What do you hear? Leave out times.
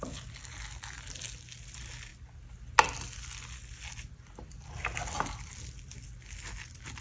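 Wooden slotted spatula stirring and turning cooked sticky rice in a glass baking dish: soft scraping with irregular sharp knocks of the spatula against the glass, a few of them loud.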